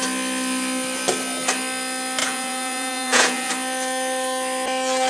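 Steady electrical hum from an Atomberg BLDC mixer grinder base with its motor not grinding, with a few light knocks as the jar and lid are handled and the jar is lifted off.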